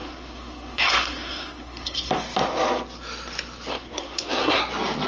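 Tableware handling: the snap-on lid of a plastic food container being pulled off and set down, and wooden chopsticks knocking against the dishes, a handful of separate clicks and knocks with some scraping between them.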